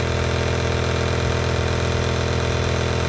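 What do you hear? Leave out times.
Home compressor nebulizer running: its electric air compressor gives a constant hum, steady in pitch and level throughout.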